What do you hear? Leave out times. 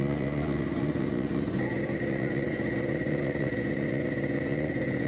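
Motorcycle engine idling steadily close by.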